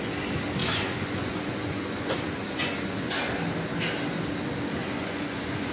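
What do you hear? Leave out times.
Steady hum of industrial machinery.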